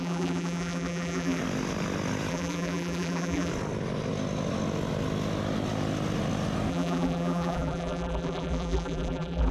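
Propeller-driven jump plane's engine running steadily close by, a constant droning. Wind noise on the microphone builds up near the end.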